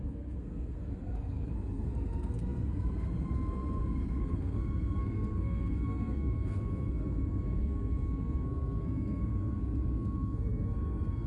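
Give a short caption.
Boeing 737 MAX 8's CFM LEAP-1B turbofan engines heard from inside the cabin.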